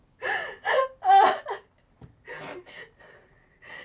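A woman sobbing in gasping breaths: a cluster of loud, ragged gasps in the first two seconds, then quieter ones.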